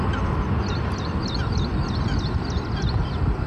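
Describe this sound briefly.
Low, steady rumble of a distant jet airliner landing, mixed with wind on the microphone.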